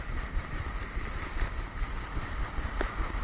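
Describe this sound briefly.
Quick, uneven thumps and jostling of an action camera strapped to a running boxer dog's back, shaken with each stride.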